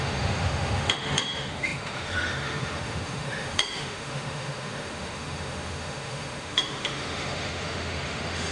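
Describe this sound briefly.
Scattered metal clinks and knocks as a cast brake-disc blank is handled in a lathe's chuck.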